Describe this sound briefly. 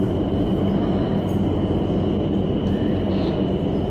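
Indoor vertical wind tunnel running with a flyer airborne: a constant low rush of fan-driven air, with a thin steady high whine above it.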